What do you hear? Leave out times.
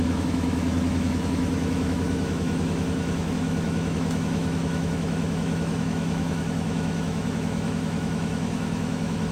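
A 2008 Chrysler 300C's 5.7-litre Hemi V8 cold-starting: a short crank.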